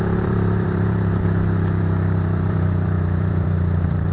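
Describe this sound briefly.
Ducati GT1000's air-cooled L-twin engine with Termignoni exhausts, running steadily at cruising speed and heard close to the pipes.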